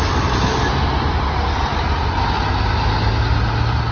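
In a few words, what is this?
truck engine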